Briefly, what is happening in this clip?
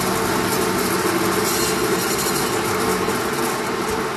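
Meat band saw running steadily, its blade cutting a lamb forequarter into chops.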